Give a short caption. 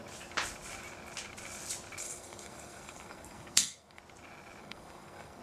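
Sharp clicks of a long-nosed utility lighter being sparked to light candles.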